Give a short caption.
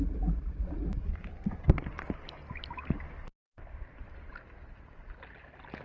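Sea water around a phone held at the waterline.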